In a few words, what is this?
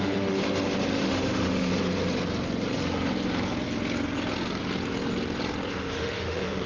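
propeller airplane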